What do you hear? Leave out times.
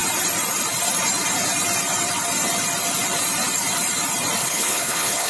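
Sawmill engine running steadily while the saw cuts a bengkirai hardwood log.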